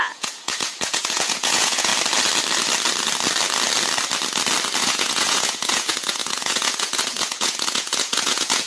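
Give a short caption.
Crackling ground fountain firework.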